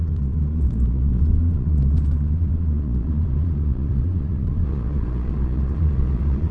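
Steady car cabin noise while driving: a low engine and road hum with tyre noise underneath.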